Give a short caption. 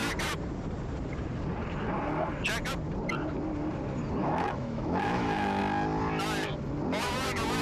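Onboard sound of a Trophy Truck's V8 engine running hard at race speed over desert dirt, its pitch rising and falling with throttle and gear changes, over a steady high whine. Repeated short bursts of rushing noise come through at irregular moments.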